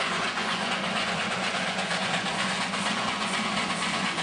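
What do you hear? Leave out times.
Small 0-4-0 saddle-tank narrow-gauge steam locomotive working hard.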